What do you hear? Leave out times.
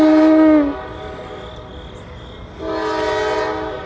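CSX GE diesel locomotive's air horn sounding two blasts of several notes at once.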